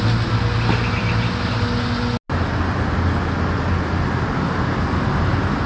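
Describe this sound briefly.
Outdoor ambience.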